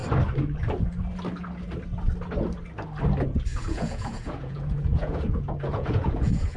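Water sloshing and lapping against a fiberglass boat hull in irregular splashes, with a low steady hum that comes and goes.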